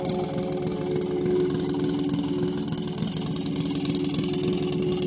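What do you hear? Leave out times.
Custom hubless-wheel motorcycle's engine idling steadily with a fast, even pulse.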